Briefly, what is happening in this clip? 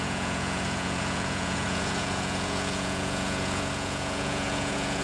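John Deere 6420 tractor's diesel engine running steadily while pulling a discbine mower through standing hay.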